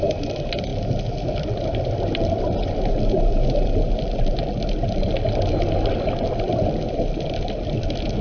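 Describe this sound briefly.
Muffled underwater rushing and bubbling from a scuba diver's regulator exhaust and the moving water, heard through a camera's waterproof housing.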